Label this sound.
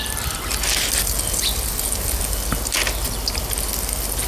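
cow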